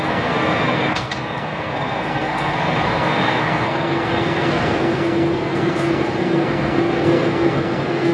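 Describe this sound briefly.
Airbus A330-300's GE CF6-80E1 turbofan engines running: a steady jet roar with a high whine.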